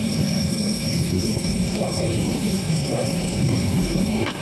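Steady hiss from a pan of pork adobo on a portable gas stove, with a light tap of the wooden spatula near the end. An insect chirps in a high, even pulse a few times a second throughout.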